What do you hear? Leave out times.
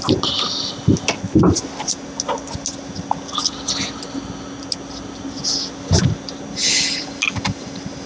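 Small, irregular clicks and taps of a screwdriver and screws against a laptop's plastic and metal screen frame during screen reassembly.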